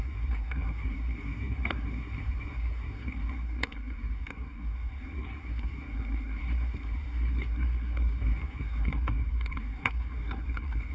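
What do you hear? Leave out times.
Wind rushing over the microphone of a camera mounted on a hang glider in flight.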